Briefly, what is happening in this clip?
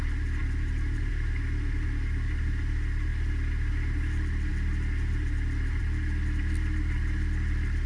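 Mariner outboard motor running steadily at cruising speed: an even low engine drone with a fainter higher whine.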